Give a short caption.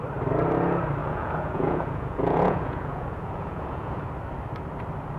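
Steady vehicle engine and street noise.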